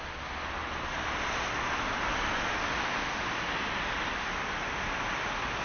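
Airbus A350-900's Rolls-Royce Trent XWB turbofans heard from a distance on final approach: a steady rushing jet noise that grows a little louder over the first couple of seconds, then holds.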